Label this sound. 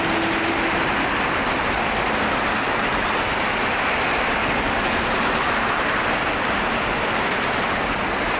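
waves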